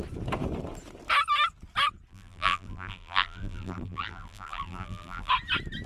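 A dog barking and yelping in a rapid string of short calls, starting about a second in.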